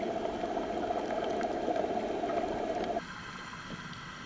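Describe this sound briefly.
Muffled water noise picked up by an underwater camera at the surface.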